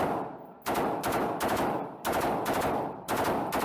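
Colt M16 rifle (5.56×45mm) firing four quick bursts of rapid shots, each burst echoing in an indoor range.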